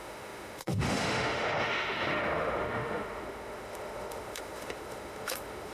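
A single hunting rifle shot about half a second in, echoing off the mountainsides and fading away over about three seconds. A few sharp clicks and knocks follow near the end.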